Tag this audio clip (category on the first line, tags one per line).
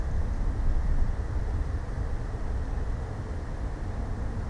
Soundscapes > Nature
nature
soundscape
phenological-recording
field-recording
meadow